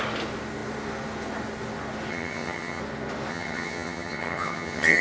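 Piglets squealing: a few short, high-pitched squeals near the end, over a steady background hum.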